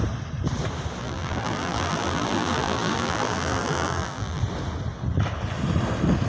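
Small waves breaking and washing onto a sandy shore, with wind buffeting the microphone in gusts.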